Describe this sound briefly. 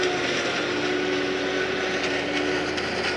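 Tractor-driven forage harvester and its tractor running steadily under load, chopping maize for silage. The drone holds steady.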